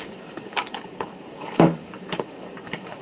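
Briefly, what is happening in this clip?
Close-miked eating sounds of a bean and cheese burrito being chewed: scattered short wet mouth clicks and smacks.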